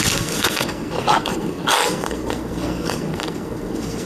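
Cardboard cake box and its packaging being handled on a table: several short rustles in the first second, another about two seconds in, then only faint handling noise.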